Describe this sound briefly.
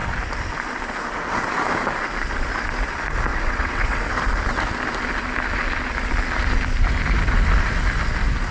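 Mountain bike tyres rolling and crunching over loose, gravelly dirt singletrack, with wind rumbling on the microphone throughout.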